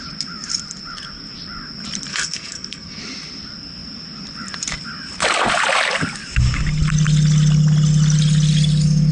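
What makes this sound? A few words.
electric motor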